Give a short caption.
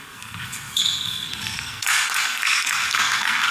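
Basketball being dribbled on a gym court.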